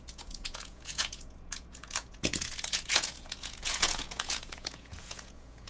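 Foil wrapper of a Panini Select basketball card pack being torn and crinkled open by hand: a dense run of crackles and tearing, thickest from about two and a half seconds in to about five and a half.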